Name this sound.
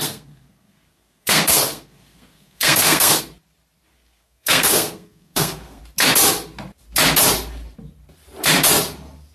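nail gun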